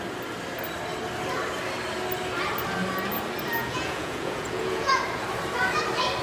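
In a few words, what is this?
crowd chatter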